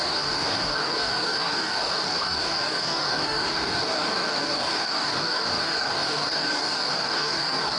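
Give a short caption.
Indoor skydiving vertical wind tunnel running at flying speed: a steady, loud rush of air with a high whine through it, heard through the tunnel's glass wall.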